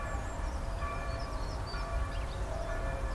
Zur Historischen Mühle, Potsdam, Allemagne - Bell
Church Bell new the castle, Zoom H6, MS Microphone